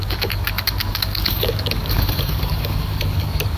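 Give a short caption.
A Eurasian magpie's feet and beak tapping and clicking on the slats of a wooden garden table as it hops about picking up peanuts in their shells. The taps are irregular.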